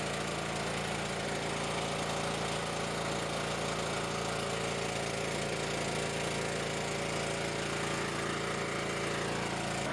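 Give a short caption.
Troy-Bilt riding lawn mower engine cranked by its electric starter on power from a portable jump starter, because the mower's lead-acid battery is dead.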